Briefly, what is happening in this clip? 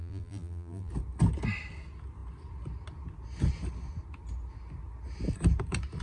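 Stanley-type utility knife cutting and scraping through carpet-covered plastic trim: irregular small clicks and ticks.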